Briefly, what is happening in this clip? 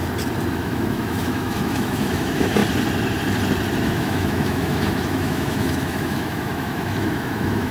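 Toyota LandCruiser 200 Series crawling slowly over rocks under Crawl Control, which works the throttle and traction control to hold a steady creeping pace. Its engine and driveline run low and steady, with a few faint knocks.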